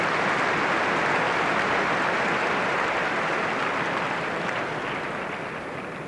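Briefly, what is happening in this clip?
Tennis crowd applauding a point: dense clapping that holds steady.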